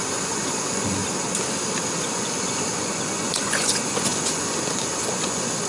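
A steady hiss, broken about halfway through by a few quick sharp taps as a roach is jerked out of the ice hole and lands on the ice.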